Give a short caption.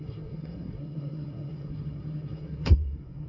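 Steady low mechanical hum.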